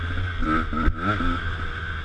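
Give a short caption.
KTM 125 SX's single-cylinder two-stroke engine revving up and dropping off over and over as the bike is ridden hard through gears, heard from a helmet camera. A few sharp knocks from the bike over rough ground come through along the way.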